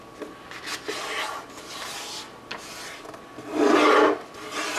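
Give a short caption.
A sheet of paper being folded and creased by hand on a tabletop: a series of rubbing, sliding strokes as the fold is pressed flat.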